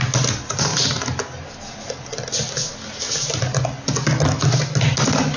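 Typing on a computer keyboard: quick runs of keystroke clicks in two main flurries, with a sparser stretch between them.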